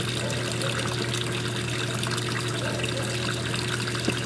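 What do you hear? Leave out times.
Water running into the tub of a 1993 Brastemp Mondial top-loading washing machine as it fills, with a steady hum.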